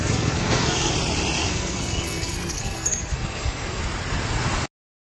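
Road-rail vehicles (a converted truck and a concrete transit mixer on rail wheels) moving along the track, their engines making a steady low rumble that cuts off suddenly near the end.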